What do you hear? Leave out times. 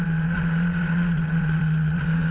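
A motorcycle engine running at track speed.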